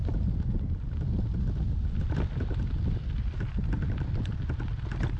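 Bicycle tyres rolling over a gravel path, crackling and popping as the stones shift, under a heavy low rumble of wind buffeting the handlebar-mounted microphone.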